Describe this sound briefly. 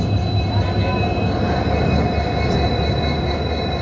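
Indian Railways diesel locomotive rolling slowly past at close range with its engine running, a loud steady drone with a thin high whine over it. It is a light-engine move to couple onto the train.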